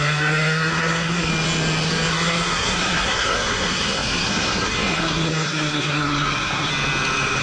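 Racing kart engine at high revs, heard from on board with a second kart running just ahead. The engine note dips about three seconds in, climbs again, and dips once more near the end as the throttle changes through the corners.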